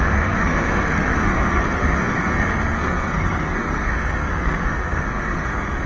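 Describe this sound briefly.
Street motorcycle riding at cruising speed on a paved highway: steady engine, wind and road noise with a deep rumble and no sudden events.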